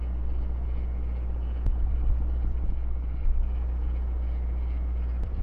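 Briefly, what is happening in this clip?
A steady low machine hum.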